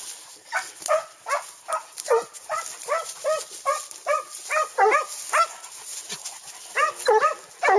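A hound yelping repeatedly in short, high barks, about two a second, while running through the wood; the yelps pause briefly a little past the middle, then come in a quick cluster near the end.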